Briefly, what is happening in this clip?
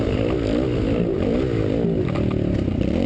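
Small pit bike engine revving up and dropping back again and again, its pitch repeatedly rising and falling, heard close up from a helmet-mounted camera.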